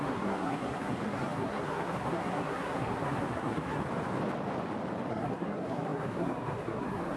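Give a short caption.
Steady rush of wind and water from a boat under way at speed, with wind buffeting the microphone.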